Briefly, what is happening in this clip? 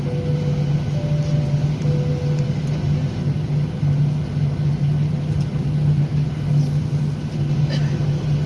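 Steady cabin noise inside a Boeing 737-800 moving on the ground: a continuous low hum from the engines and air conditioning.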